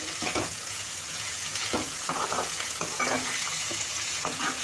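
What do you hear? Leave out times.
Grated potato and carrot with chopped beans, onion and green chilli sizzling in oil in a frying pan while a spatula stirs them, with scattered scrapes and taps of the spatula against the pan.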